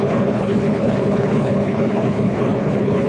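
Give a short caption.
Claas Lexion 580 combine harvester running steadily while harvesting, heard from inside its cab as an even engine and machinery drone.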